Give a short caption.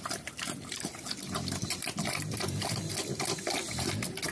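A Kandorl sow eating wet slop from a trough: a fast, continuous run of smacking, slurping chomps.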